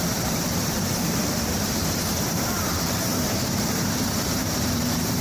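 Steady high-pitched drone of insects calling, unbroken throughout.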